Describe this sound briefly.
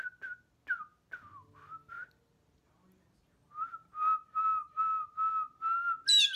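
A person and a pet galah (rose-breasted cockatoo) whistling together in strings of short repeated notes, some held level and some gliding up and down. A few brief, shrill bird calls break in along the way.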